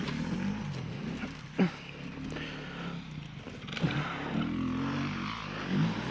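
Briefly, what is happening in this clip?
Dirt bike engine running at idle, its pitch wavering a little.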